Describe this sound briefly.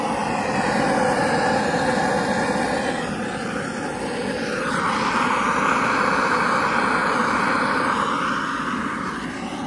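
Bernzomatic hand torch's flame hissing steadily as it is held against charcoal briquettes to light them, its tone slowly shifting as the flame moves.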